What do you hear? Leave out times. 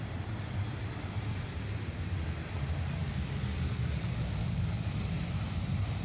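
Jet airliner engines on the runway. A Boeing 737 runs loud at high power and slowly fades.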